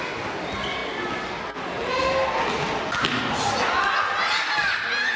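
A handball bouncing and thudding on a sports hall floor amid girls' shouts, echoing in the large hall.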